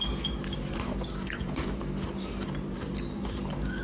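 Close-miked eating of watermelon: soft chewing and biting, with a few sharp clicks, most of them in the first two seconds, over a faint steady hum.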